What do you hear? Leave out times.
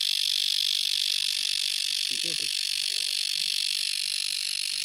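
Cicada calling: a loud, continuous, high-pitched buzz.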